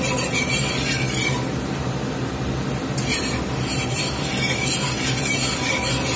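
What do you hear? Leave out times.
Wire whisk stirring and scraping against a cast-iron skillet as flour is worked into hot bacon fat to make a roux.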